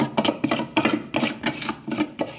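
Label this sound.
ladle and bowl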